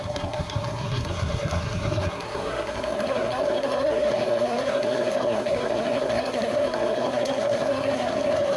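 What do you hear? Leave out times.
Household electric sewing machine stitching a seam.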